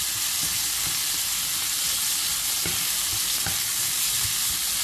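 Chopped onion and sliced sausage sizzling in a nonstick frying pan, a steady frying hiss, while a wooden spatula stirs them with a few light scrapes against the pan.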